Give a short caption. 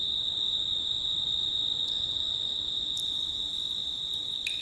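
Crickets trilling: one steady, unbroken high-pitched trill.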